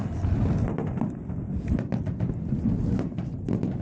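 Aerial fireworks shells bursting overhead: an irregular series of sharp bangs, some in quick pairs, with a low rumble between them.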